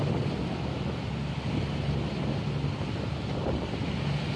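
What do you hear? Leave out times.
Boat engine running at a steady hum, with wind buffeting the microphone and water washing past the hull.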